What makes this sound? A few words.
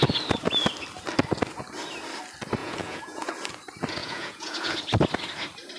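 footsteps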